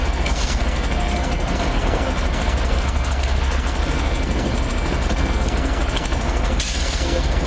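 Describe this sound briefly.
Class 91 electric locomotive and its coaches: a steady, loud rumble with strong low-end noise.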